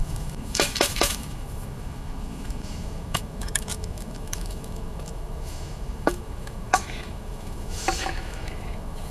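Three quick, sharp wooden knocks about half a second in, then a few fainter clicks and a soft rustle, as small items are handled and set down on a sawn wooden tree stump.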